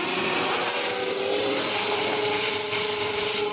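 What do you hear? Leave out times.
Electric JR Forza 450 RC helicopter spooling up on its 3,500 kV motor.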